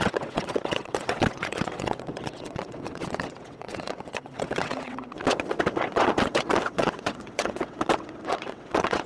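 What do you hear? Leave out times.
A dense, irregular run of clicks, knocks and rattles from plastic dashboard trim and wiring harness being worked loose and handled.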